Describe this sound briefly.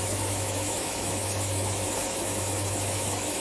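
Plastic-processing machinery running steadily.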